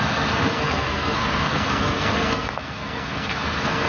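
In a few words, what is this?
motor drone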